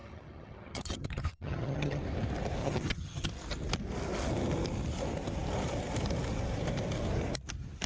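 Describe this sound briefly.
Skateboard wheels rolling over concrete.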